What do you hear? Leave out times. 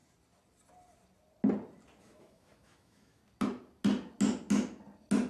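A steel-headed hammer tapping wooden wedges into the slotted end of a tenon to lock a wedged joint.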